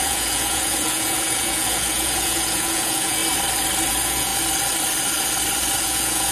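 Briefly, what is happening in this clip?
Handheld electric diamond core drill dry-cutting granite: steady motor whine with the bit grinding against the stone, and a compressed-air blow gun hissing at the cut to clear the dust.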